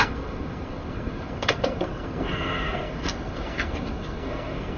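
A few light clicks and taps of a screwdriver set being handled on a workbench, the sharpest one just after the start.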